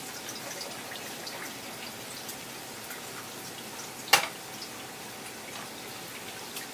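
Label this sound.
water tap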